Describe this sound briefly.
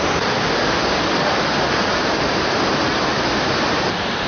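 Rocky mountain stream rushing steadily over boulders, a dense even hiss of flowing water.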